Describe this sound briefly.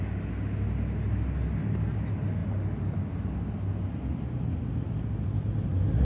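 A car's engine under hard acceleration: a low rumble that builds.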